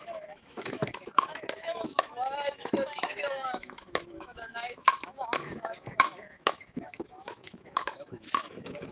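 Pickleball paddles striking the plastic ball in a rally: a sharp pop about every half second to a second. A voice talks briefly in the middle.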